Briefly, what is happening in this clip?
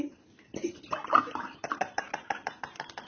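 A woman laughing in short, choppy bursts.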